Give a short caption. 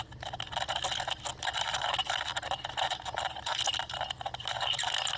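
CFMoto ZForce 800 side-by-side's 800cc V-twin running at low revs as it crawls down a rocky dirt slope, with the tyres crunching and scraping over stones and loose soil.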